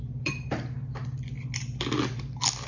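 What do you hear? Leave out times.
Crisp fried tortilla chips being bitten and chewed close to the microphone.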